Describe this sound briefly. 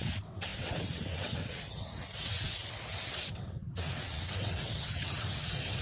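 Aerosol spray paint can spraying in long continuous hisses, cut by several brief pauses as the nozzle is let go, over a low rumble.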